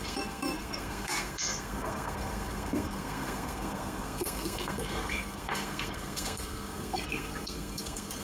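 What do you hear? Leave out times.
Vinegar being poured from a bottle into a glass, with faint drips and splashes and a few sharp clicks and knocks as the bottle and glass are handled.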